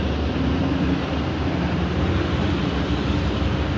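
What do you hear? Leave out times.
Steady low machine rumble with a faint hum, unchanging throughout, like a running engine.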